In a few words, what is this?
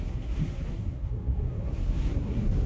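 truck engine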